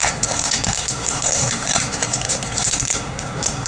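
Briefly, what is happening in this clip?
Foil wrapper of a Yu-Gi-Oh booster pack crinkling as it is torn open and handled: quick, irregular crackles and rustles.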